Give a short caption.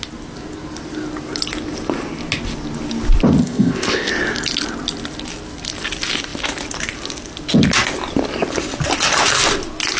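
Close-miked eating of a KFC Double Down fried chicken sandwich: biting and chewing with irregular crunches and smacks of the breaded chicken.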